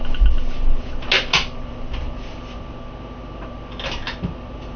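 Sharp clicks of a studio lamp being switched off, a pair about one and a half seconds in and another pair near the end, after some handling bumps at the start. Under them, a faint steady hum from the running diffuser.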